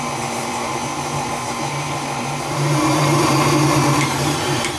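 Electric tilt-head stand mixer running, its flat beater creaming butter and sugar in a steel bowl: a steady motor hum that grows louder about three seconds in, with two light ticks near the end.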